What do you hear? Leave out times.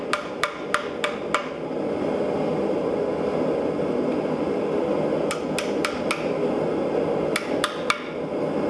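Ball-peen hammer striking red-hot steel on the anvil block: a few single blows.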